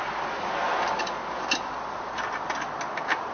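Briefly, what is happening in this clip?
Scattered small clicks and clinks of a brass hose fitting and a plastic water-filter housing being handled and screwed together by hand, over steady background noise.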